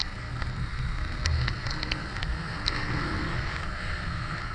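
Mondial Zone 150 motorcycle running on the move, with wind buffeting the microphone as a steady low rumble. A few faint short high ticks come through.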